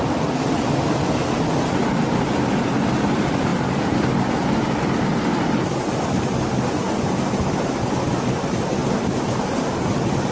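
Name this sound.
stream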